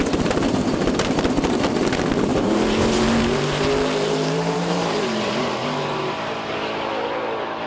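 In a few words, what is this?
race car engine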